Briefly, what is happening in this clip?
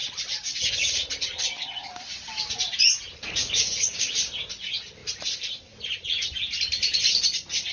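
A flock of budgerigars chattering: a dense, continuous warble of chirps and squeaks.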